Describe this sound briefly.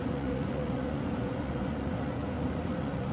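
Steady drone of a fishing vessel's engine at sea, a constant hum that holds one pitch, over wind and water noise.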